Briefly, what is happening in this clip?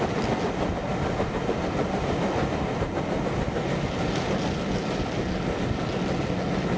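Heritage railway coaches running along the line, heard from a window of the train.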